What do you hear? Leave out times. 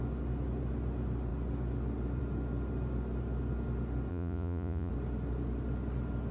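Streetcar standing at the platform.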